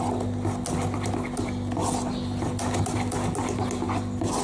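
Whisk beating thick crème pâtissière in a small nonstick saucepan, with butter just added: the wires click and tap quickly and irregularly against the sides and bottom of the pan, over a low steady hum.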